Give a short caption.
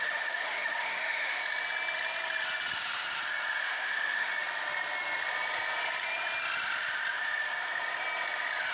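Hand-held electric drill with a marble hole bit, drilling into a marble stair tread.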